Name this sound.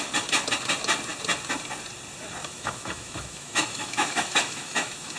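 angle grinder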